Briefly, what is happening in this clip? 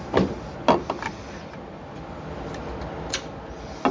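Metal clinks and knocks as a cast-iron valve body is handled and set down onto a Powerglide transmission case, over a steady background hum.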